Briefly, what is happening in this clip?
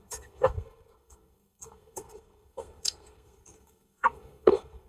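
Close-miked mouth sounds of a person eating by hand.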